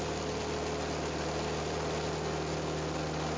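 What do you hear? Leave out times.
Cessna 172's four-cylinder Lycoming engine and propeller running steadily at takeoff power, heard from inside the cabin, during the takeoff and climb-out.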